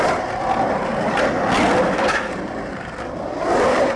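Skateboard wheels rolling on the smooth walls of an empty swimming pool, a loud continuous rolling sound that swells and eases as the board carves up the wall and back down.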